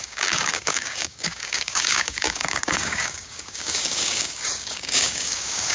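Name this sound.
footsteps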